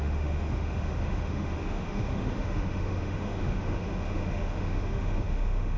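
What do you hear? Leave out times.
Car driving on a snow-covered road, heard from inside the cabin: a steady low engine drone over a constant rush of tyre and wind noise.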